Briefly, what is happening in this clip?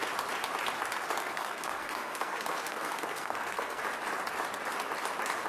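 Audience applauding.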